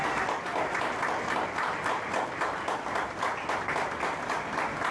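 A crowd clapping in rhythm, about five claps a second.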